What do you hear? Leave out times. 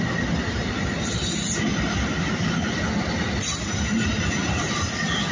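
NJ Transit commuter train of bilevel coaches rolling past: a steady rumble of wheels on rail with a faint high steady tone.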